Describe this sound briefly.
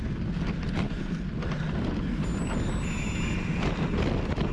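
Wind rushing loudly over the microphone on a mountain bike ridden through a cross-country race course, with frequent short knocks and rattles as the bike runs over the trail. A faint high whine comes and goes several times.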